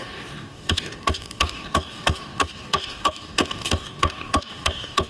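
Small hatchet chopping into the end of an upright log, cutting a seven notch out down to a saw stop cut. About half a second in, quick, even strikes begin, roughly three a second.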